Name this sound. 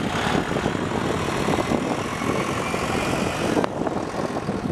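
engine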